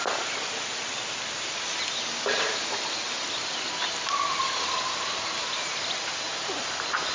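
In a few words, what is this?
cricket field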